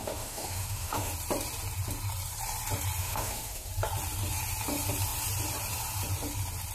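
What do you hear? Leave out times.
Hard bird lime and a little coconut oil sizzling with a steady hiss in a tin milk can over a gas burner, heated to soften the lime, while a stick stirs it and knocks against the can's sides now and then.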